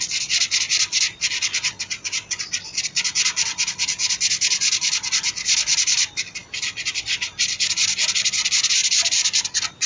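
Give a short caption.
Felt-tip marker scribbling on paper in rapid back-and-forth strokes, colouring in a picture.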